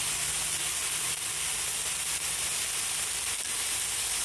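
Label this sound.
frying meat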